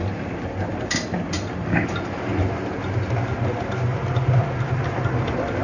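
O gauge model steam tank locomotive and its train of coal wagons running along the track: a faint, steady low motor hum with a few sharp clicks of wheels over rail joints about one and a half seconds in.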